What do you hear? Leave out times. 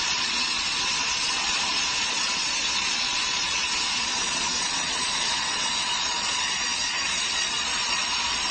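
Band sawmill running and ripping meranti boards.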